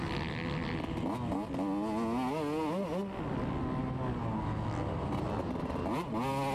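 Motocross dirt bike engine, ridden hard and heard close up. The engine climbs in pitch from about a second in, drops sharply about three seconds in, runs steadily, then climbs again near the end, with wind rushing over the microphone.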